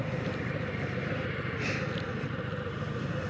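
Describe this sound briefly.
Harley-Davidson V-twin motorcycles idling steadily at the roadside while a car drives past close by.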